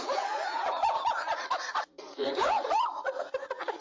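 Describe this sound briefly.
People laughing and talking, with quick, bending high-pitched laughs.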